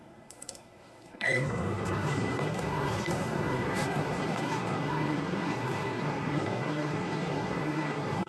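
LG Grill microwave oven starting up: a few faint clicks, a short beep about a second in, then a steady hum as it runs.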